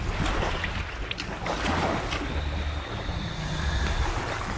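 Wind rumbling on the microphone over waves washing on a beach, with a few light clicks in the first half as a hook is worked out of a fish with pliers.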